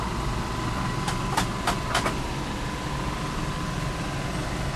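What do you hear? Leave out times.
Otis traction elevator car in operation.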